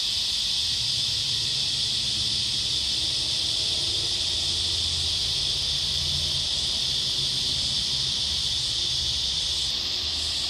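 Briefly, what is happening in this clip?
Steady, high-pitched chorus of insects.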